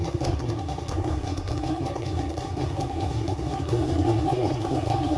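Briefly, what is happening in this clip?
2000 Johnson 50 hp outboard engine running steadily at idle.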